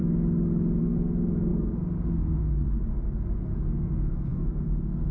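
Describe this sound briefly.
Ford Mustang GT's V8 engine and exhaust under way at cruising speed, a steady deep drone over tyre and road rumble.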